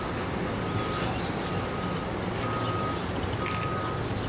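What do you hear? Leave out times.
Steady low rumble of harbour and traffic noise.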